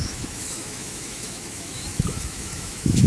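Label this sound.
outdoor ambience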